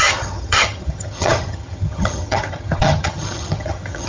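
Plastic side panel of a Samsung ML-3312ND laser printer being worked off by hand: a string of short clicks and knocks as its snap tabs are pried loose, the loudest about three seconds in.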